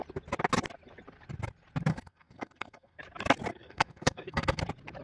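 Hammer driving nails into a frame of wooden pallet boards: a string of sharp knocks, about two a second, unevenly spaced.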